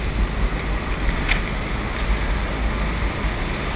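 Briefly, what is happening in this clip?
Wind buffeting the microphone of a camera on a parasail harness, a steady gusting rush and rumble.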